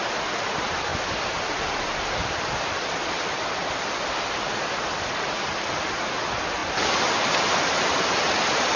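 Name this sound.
creek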